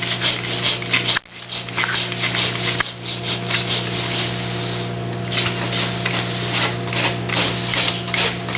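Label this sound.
hoof rasp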